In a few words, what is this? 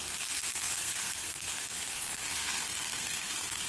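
frying steak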